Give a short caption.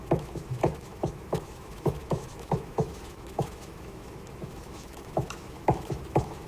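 Dry-erase marker writing on a whiteboard: a string of soft, irregular taps and short strokes as numbers are written, with small pauses between them.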